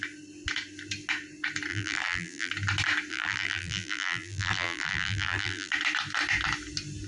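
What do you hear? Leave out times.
Mustard seeds spluttering in hot oil, with irregular sharp pops and crackles.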